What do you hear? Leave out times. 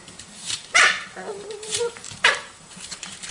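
A puppy barking at a lemon.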